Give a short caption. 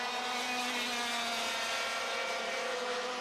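Formula TKM racing karts' two-stroke engines running on track, their pitch repeatedly rising and falling as they accelerate and lift off through the corners, with more than one engine heard at once.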